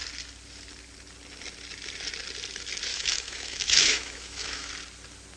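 Soft rustling and crinkling noises, a louder rustle about three and a half seconds in and a smaller one just after.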